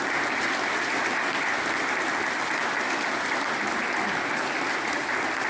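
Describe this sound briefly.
Congregation applauding in a church.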